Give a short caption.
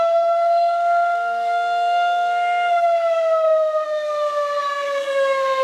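Federal Signal 2001-DC rotating electromechanical warning siren sounding the attack signal.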